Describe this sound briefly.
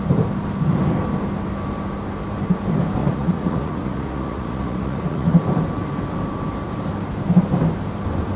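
Inside a Tobu 8000 series motor car running between stations.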